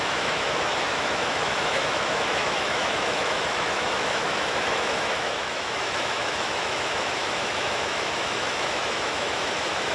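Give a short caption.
Circular sawmill running.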